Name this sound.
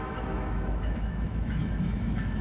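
train horn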